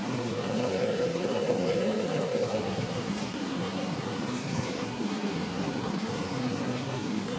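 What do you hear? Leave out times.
Cabin running noise of a ZiU-682G trolleybus on the move: a steady electric traction-motor hum with several held tones over tyre and road noise.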